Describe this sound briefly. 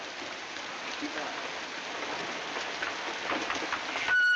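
Heavy rain pouring down on a street, a steady hiss.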